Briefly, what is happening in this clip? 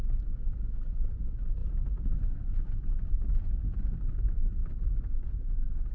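Steady low rumble of road and engine noise heard inside a Subaru car's cabin as it drives over an unpaved dirt-and-gravel road.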